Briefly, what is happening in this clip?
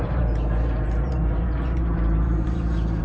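Outdoor ambience.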